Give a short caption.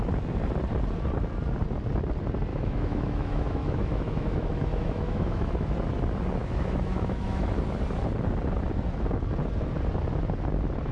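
Four-cylinder race car engine heard from inside the car at racing speed, its pitch climbing and dropping back repeatedly as it accelerates and lifts around the oval, under loud wind noise on the microphone.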